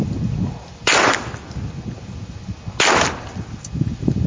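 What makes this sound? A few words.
carbine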